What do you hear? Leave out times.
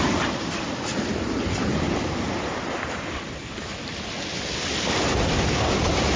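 Surf breaking and washing up a shingle beach at the water's edge.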